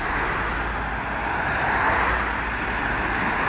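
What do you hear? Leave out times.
Street traffic: cars passing close by in the kerbside lane, a steady tyre and engine rush that swells and eases as they go by.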